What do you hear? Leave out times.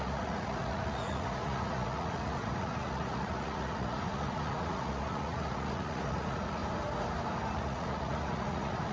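Inside an MTR M-Train (Metro-Cammell electric multiple unit) running through a tunnel: steady rumble of wheels and running gear on the rails.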